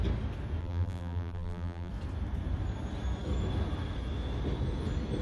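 Low-floor electric tram rolling in on street rails and slowing for the stop, with a steady low rumble. A faint high whine comes in about halfway through.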